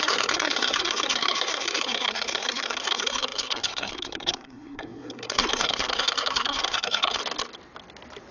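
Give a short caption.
1902 Singer 48K hand-crank sewing machine stitching through felt with a fast, even mechanical clatter.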